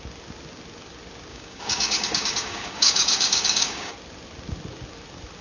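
The 16-column ink-ribbon dot-matrix printer in a Radio Shack TRS-80 Pocket Computer printer and cassette interface prints out a program listing. It makes two short, fast buzzing bursts, each under a second, a moment apart, starting about one and a half seconds in.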